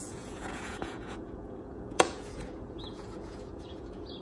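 Soft handling of a paperback picture book, with faint paper rustling in the first second or so over a steady low room hum, and one sharp click a little after two seconds in.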